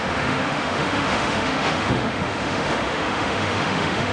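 CAT 320DL excavator's diesel engine running steadily under load as the machine swings its boom and bucket, over a steady rushing noise.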